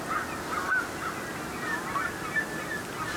Soundscapes > Nature
Birds on the coast 3
Tascam DR-60 LOM Uši Pro (pair)